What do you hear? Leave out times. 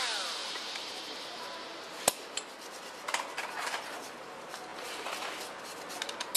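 Air-powered disc sander whining as it sands body filler on a rusted wheel arch.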